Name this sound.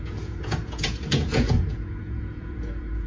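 kitchen items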